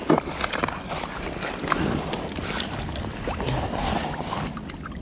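Water sloshing and splashing, with irregular small knocks and rustles of handling, as a caught pike is lowered into the water and released.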